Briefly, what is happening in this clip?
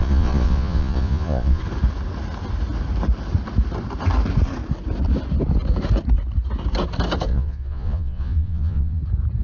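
Plastic sled being towed up a snowy hill on a homemade rope tow, its hull scraping and rattling unevenly over the snow.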